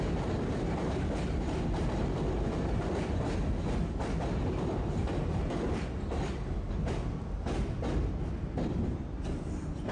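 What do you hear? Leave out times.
R62A subway train running along an elevated steel structure and pulling into the station: a loud, steady rumble of wheels on rails.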